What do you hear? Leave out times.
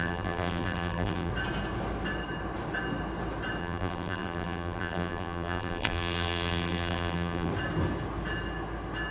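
A diesel locomotive heard from inside its cab, running steadily as the train rolls slowly through a rail yard, with scattered clicks and clanks over the track.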